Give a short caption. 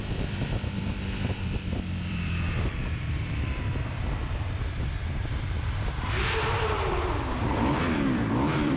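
Aprilia Tuono's engine heard from the rider's seat under steady wind rush.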